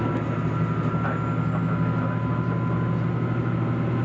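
Cabin sound of a diesel tilting limited express train running at speed: a steady low engine hum from under the floor mixed with wheel-on-rail noise, with two steady whining tones over it.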